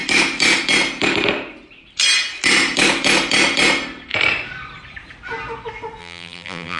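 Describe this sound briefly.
Hand hammer forging a steel cleaver blade on a steel anvil.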